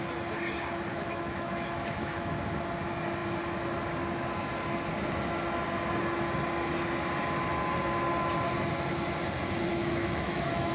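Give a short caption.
Siemens Vectron electric locomotive of class 111Eb running close by, giving a steady electrical whine of several held tones over a low rumble.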